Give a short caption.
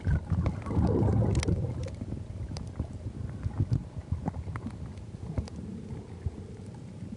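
Underwater camera sound.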